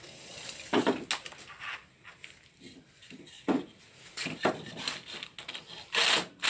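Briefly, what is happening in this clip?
Makita cordless drill boring a 25 mm hole through a wooden board in short bursts, the bit scraping through the wood with pauses between bursts.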